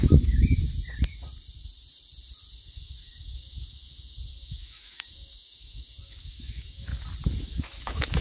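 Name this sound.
thrush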